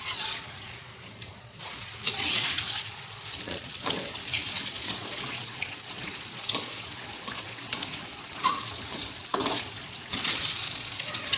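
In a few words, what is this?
frying food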